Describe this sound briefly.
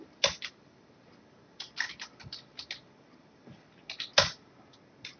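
Typing on a computer keyboard.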